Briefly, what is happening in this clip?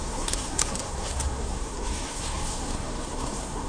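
King mackerel steaks and a strip of bacon sizzling over a gas grill on high heat, with the bacon fat flaring, and scattered sharp crackles and clicks throughout.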